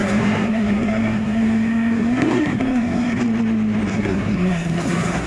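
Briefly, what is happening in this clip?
Ford Escort Maxi kit car's engine, heard from inside the cabin, running hard at high revs on a rally stage. Its pitch dips and rises again several times as the throttle comes off and back on, over steady road and tyre noise.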